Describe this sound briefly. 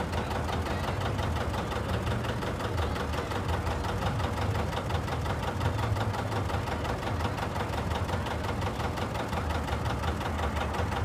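John Deere 720 tractor's two-cylinder engine running steadily at low speed with an even beat.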